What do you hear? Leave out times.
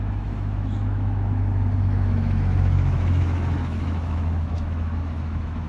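Motor vehicles driving by on a city street.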